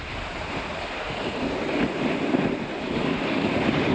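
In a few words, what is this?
snowboard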